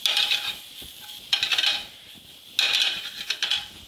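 A skillet of string beans sautéing in butter and shallots, tossed by shaking the pan three times. Each shake is a burst of about a second of the beans scraping and sizzling across the metal pan.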